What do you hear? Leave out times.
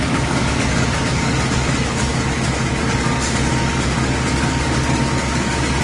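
A CC201 (GE U18C) diesel-electric locomotive pulls a passenger train slowly past, its engine giving a steady low drone.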